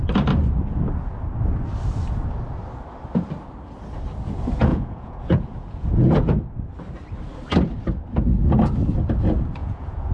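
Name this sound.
e-bike loading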